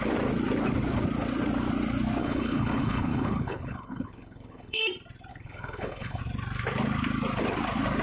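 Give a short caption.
Motorcycle engine running as the bike rides over a rough, rocky dirt track.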